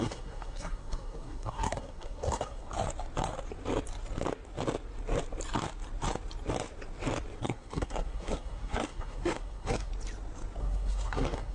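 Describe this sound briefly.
Matcha-powder-coated ice cubes being bitten and chewed close to a clip-on microphone.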